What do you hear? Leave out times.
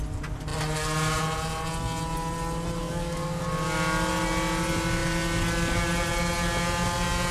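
Mazda Miata race car's four-cylinder engine heard from inside the cockpit.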